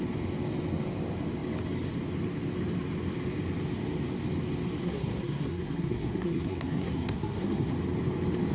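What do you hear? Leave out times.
Kubota DC-93 rice combine harvester's diesel engine and cutting machinery running steadily under load while it cuts rice, with a steady hum, growing gradually louder as the machine comes closer.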